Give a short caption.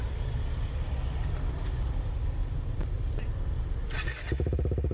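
Kawasaki Dominar 400's single-cylinder engine running through an aftermarket slip-on muffler.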